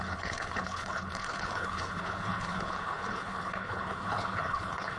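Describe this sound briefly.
Steady rush of airflow over a hang glider and its wing-mounted camera in flight, with scattered short clicks and rattles.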